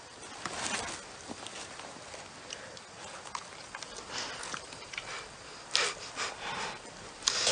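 Soft eating sounds of a girl cramming handfuls of fruit into her mouth: a few faint smacks and sniffs spread through, the last and loudest near the end.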